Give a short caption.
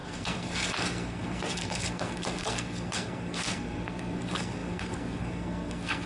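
Plastic film crinkling and crackling under gloved hands as a clear acrylic straight-edge is pressed and shifted over a plastic-wrapped slab of mugwort rice cake.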